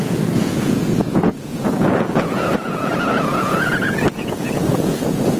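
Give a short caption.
Wind buffeting the phone's microphone and water rushing past the hull of a motor cruiser under way, a steady loud rush.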